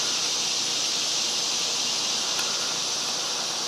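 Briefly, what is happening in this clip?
High-pitched insect chorus, steady and pulsing, that swells and fades.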